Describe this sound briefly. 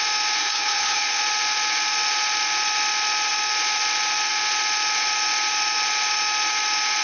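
Old film projector running steadily: a continuous mechanical whir with two steady humming tones over a hiss.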